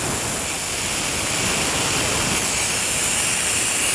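Compressed air hissing steadily out of an Air Venturi Avenger PCP air rifle's air cylinder through its loosened bleed screw: the cylinder being degassed. A loud, steady, high-pitched hiss.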